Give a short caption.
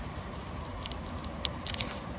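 Fresh mint leaves being sliced with a sharp flint flake on a tabletop: soft cutting and crushing of leaves with a few faint ticks of the stone. A steady low rumble of wind on the microphone runs underneath.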